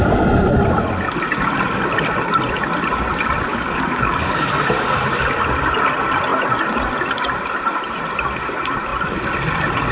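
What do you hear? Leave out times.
Underwater sound of a scuba diver breathing through a regulator.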